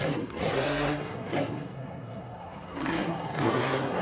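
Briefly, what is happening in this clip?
Monster truck's supercharged V8 revving in a run of short throttle bursts.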